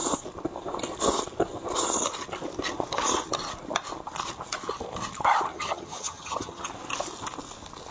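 A person slurping and chewing fried noodles close to a clip-on microphone: wet smacking and slurping in irregular bursts with sharp mouth clicks.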